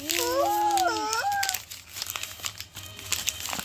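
A baby's drawn-out vocal sound lasting about a second and a half, its pitch wavering up and down, followed by faint rustling and small clicks.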